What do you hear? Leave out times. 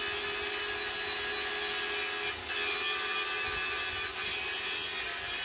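Angle grinder running against steel, grinding down a blob of weld left where the weld blew through. Its high whine holds loud and unbroken, dipping and recovering a little as the disc bites.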